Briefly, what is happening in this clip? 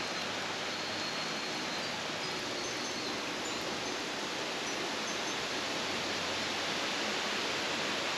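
Steady rushing of a mountain stream, with a few faint high tones over it.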